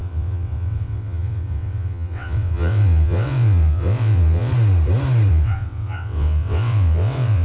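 Kawasaki Z1000R's 1043 cc inline-four engine, warm, idling through its stock twin-outlet exhaust. About two and a half seconds in it is revved in a quick series of about nine throttle blips, each rising and falling in pitch within about half a second.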